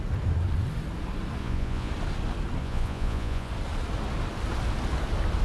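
Wind buffeting the microphone over rushing water and boat wake, with a low steady drone of a boat engine underneath.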